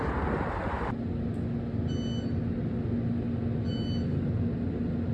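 Wind buffeting the microphone for about a second, cut off abruptly. Then a steady low hum with one held tone, and a short high double beep about every two seconds.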